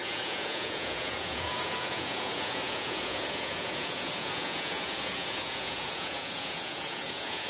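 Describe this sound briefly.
CNC plasma cutting torch cutting mild-steel plate, giving a steady, loud hiss from the plasma arc and its gas jet.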